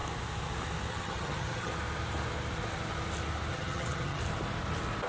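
Ram pickup truck engine idling with a steady low rumble. A brief sharp hit near the end is the loudest sound.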